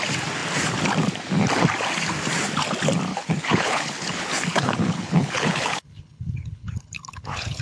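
Water splashing and sloshing close to the microphone on a float tube on open water. It cuts off abruptly about six seconds in, leaving a much quieter background.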